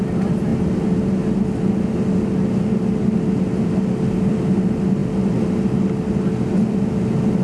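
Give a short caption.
Steady cabin drone of an Airbus A320neo with CFM LEAP-1A engines running, a constant low hum over rushing air noise.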